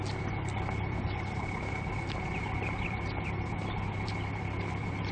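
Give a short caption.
Harbour ambience: a steady low hum and a constant high thin tone, with scattered faint short chirps and clicks over it.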